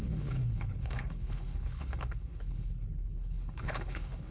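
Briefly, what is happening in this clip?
Car engine rumbling.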